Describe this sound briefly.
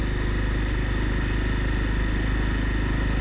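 Honda CRF250L single-cylinder motorcycle engine running while being ridden.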